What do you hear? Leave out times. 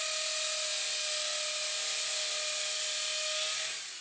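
Corded electric drill boring a hole into a wall, running at a steady high speed.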